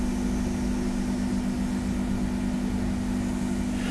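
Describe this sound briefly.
A steady low electrical-sounding hum, with faint soft brushing now and then as fingertips stroke and trace over the bare skin of a back.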